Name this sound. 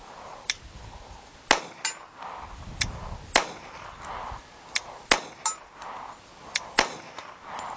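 pistol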